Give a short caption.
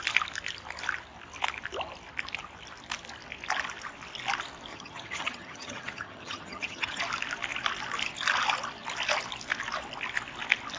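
Water trickling and splashing lightly: a continuous, irregular patter of small drips and gurgles.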